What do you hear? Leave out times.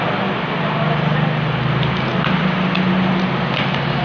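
A few sharp plastic clicks and taps from an Oppo A3s smartphone being handled and its back cover pressed into place by hand.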